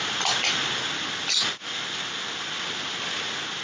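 Small plastic clicks from a Revlon Lip Butter lipstick tube and its cap being handled: two quick clicks about half a second in and a slightly longer click a second later, over faint room hiss.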